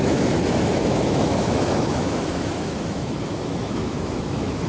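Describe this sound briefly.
Ocean surf breaking and washing up a sandy beach.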